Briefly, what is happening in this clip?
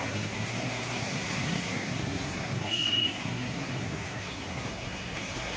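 Scooters, motorbikes and cars driving through flooded road water: steady engine hum and tyres swishing through the water.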